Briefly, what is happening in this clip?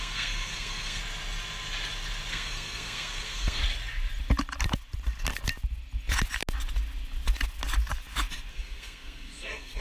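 Tractor engine running steadily under heavy load while pulling a ripper through hard clay, heard from outside the cab.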